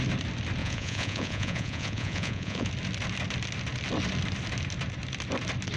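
Rain falling on a car's roof and windscreen, heard from inside the moving car over the steady low hum of the engine and tyres on the wet road. A faint short swish repeats about every second and a half.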